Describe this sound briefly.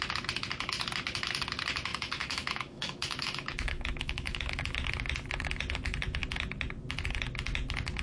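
Fast, continuous typing on a Zoom65 mechanical keyboard with lubed Akko Jelly Silver linear switches in a polycarbonate plate with no PE sheet, making a dense clatter of keystrokes.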